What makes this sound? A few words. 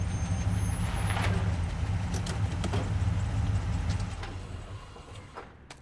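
car engine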